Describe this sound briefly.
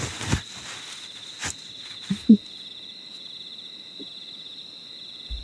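Crickets chirring steadily in a high, pulsing band as night ambience.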